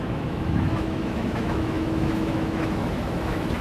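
Steady background hum of a department store floor, a low rumbling noise with a faint steady tone held through most of it.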